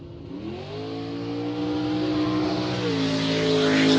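An engine revving: its pitch climbs about half a second in, then holds steady, shifts once just after three seconds, and a hiss builds near the end.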